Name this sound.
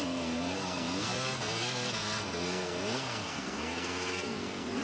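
motorcycle engine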